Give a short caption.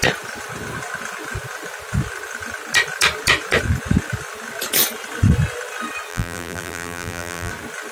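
A small wood-carving chisel tapped with a flat wooden mallet block as it cuts a relief pattern into a wooden dome: sharp taps at uneven intervals, some in quick runs of several, over a steady hum.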